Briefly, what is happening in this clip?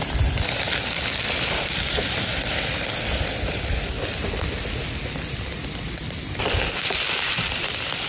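Sausages and a slab of meat sizzling on a wire grill over glowing charcoal.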